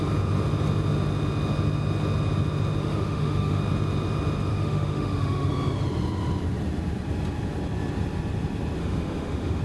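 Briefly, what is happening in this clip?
Light aircraft's engine droning steadily in flight, heard from inside the cockpit.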